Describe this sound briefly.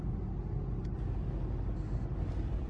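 Steady low rumbling buzz inside a car's cabin, a noise the occupants cannot place and suspect is a phone vibrating.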